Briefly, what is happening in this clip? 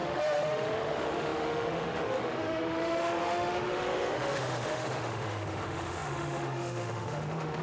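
Several GT-class race cars accelerating hard out of a corner. Their engine notes overlap and climb in pitch one after another, loud and without a break.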